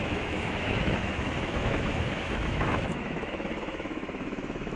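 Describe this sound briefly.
Helicopter hovering overhead during a hoist, a steady rotor and engine noise with downwash wind buffeting the microphone.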